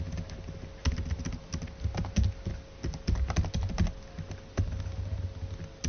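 Typing on a computer keyboard: irregular key clicks, a few at a time with short pauses between them.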